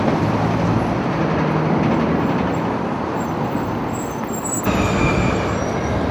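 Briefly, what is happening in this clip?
Busy city street traffic noise: a dense, steady roar of engines and tyres that starts abruptly after a moment of silence.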